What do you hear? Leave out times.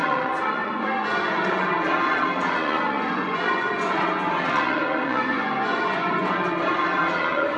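Ring of full-circle church bells, rung by rope from the ringing chamber in rounds: a steady, unbroken succession of overlapping bell strikes at different pitches.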